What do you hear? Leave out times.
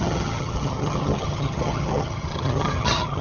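Police motorcycle engine running at low speed while the bike weaves through a tight cone course, picked up by a camera mounted on the bike.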